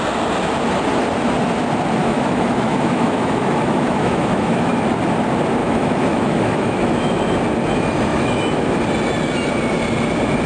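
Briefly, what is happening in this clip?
Passenger train rolling along the track, heard from on board: a steady rumble of the wheels and running gear.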